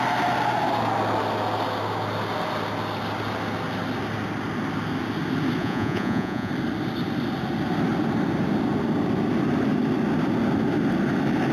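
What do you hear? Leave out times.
Singapore Airlines Airbus A380's four Rolls-Royce Trent 900 turbofans on landing approach: a jet roar that grows louder.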